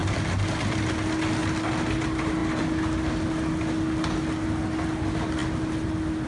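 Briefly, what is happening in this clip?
Tunnel car wash machinery running on a passing car: hydraulic cloth wrap brushes and hanging cloth curtains spinning, swishing and slapping against the body, over a steady machine hum with scattered knocks.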